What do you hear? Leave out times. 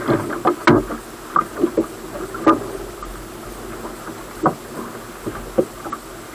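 Small waves lapping and slapping against the hull of a waverunner drifting in the shallows, heard as irregular knocks and splashes.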